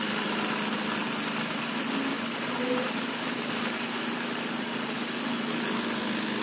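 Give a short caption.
CNC engraving machine running, its spindle spinning a pointed engraving bit through clear plastic, with a high whine over a steady drone of motor tones that shift several times as the machine changes direction.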